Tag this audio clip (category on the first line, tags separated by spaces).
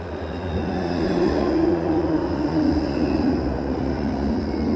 Sound effects > Vehicles
tram tampere rain